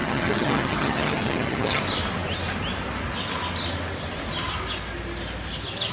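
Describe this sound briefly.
Small birds chirping, many short high calls one after another, over a steady outdoor background hum.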